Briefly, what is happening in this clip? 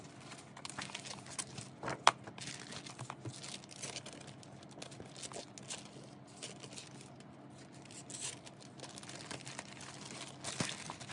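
Paper and plastic wrapping rustling and crinkling as a large photobook and a folded, wrapped poster are handled.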